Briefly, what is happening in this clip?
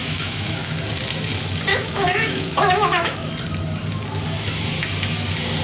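Scored sausages sizzling in oil on a griddle pan: a steady, quiet sizzle as they are turned with chopsticks.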